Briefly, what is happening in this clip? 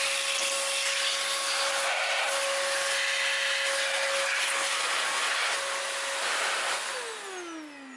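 Canister vacuum cleaner running in reverse as a blower, its hose moved to the exhaust outlet, blasting air through a desktop computer case: a steady motor whine under a loud rush of air that changes in tone as the nozzle moves over the parts.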